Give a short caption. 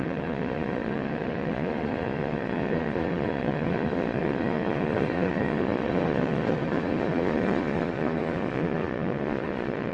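Union Pacific freight train rolling past, a steady loud rumble of railcar wheels on the rails.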